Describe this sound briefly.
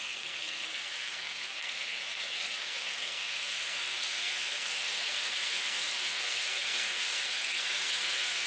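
Chicken heart skewers sizzling on a hot electric griddle as spicy sauce is brushed onto them.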